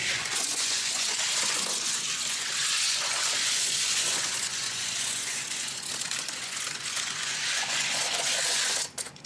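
Two 1:64 Hot Wheels diecast cars, a Bone Shaker and a T-Bird Stocker, rolling fast down a gravity race track: a steady rushing hiss of small wheels on the track that drops away about eight and a half seconds in as they reach the finish.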